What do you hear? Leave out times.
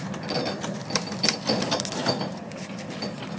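Irregular clicking and rattling in the driver's cab of a moving Type E1 tram, over a steady running rumble.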